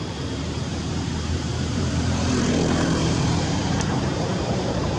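A motor vehicle's engine and road noise, a steady rumble that swells about two seconds in.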